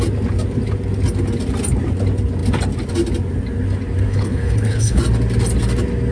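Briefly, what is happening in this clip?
Vehicle engine and road noise heard from inside the cab while driving on a rough dirt road, a steady low engine drone with frequent small rattles and knocks.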